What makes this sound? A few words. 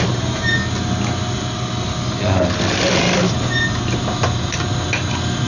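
sewing machine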